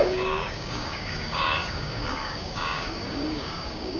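Spotted hyena whooping: a long rising call that ends about half a second in, followed by fainter repeated calls roughly every second and a half, over a steady high hum of night insects.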